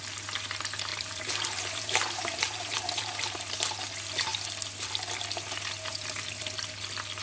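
Fish cake (chả cá) shallow-frying in hot oil in a pan: steady sizzling with dense, continuous crackling pops.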